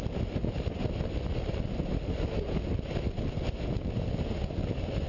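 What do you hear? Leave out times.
Touring motorcycle cruising at road speed: a steady low rumble of wind buffeting and road noise over the engine, heard from a camera behind the windscreen.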